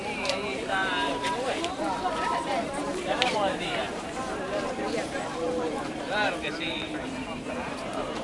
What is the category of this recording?
Soundscapes > Urban